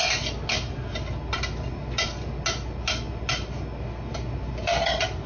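Light, irregular clicking and tapping of kitchen utensils and containers being handled, about a dozen small knocks at roughly two a second, the loudest at the start.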